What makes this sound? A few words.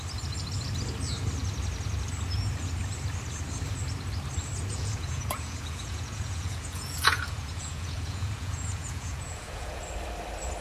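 ambient noise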